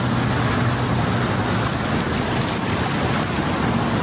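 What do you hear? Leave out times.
Steady, loud rushing of flowing water from a river and small waterfall.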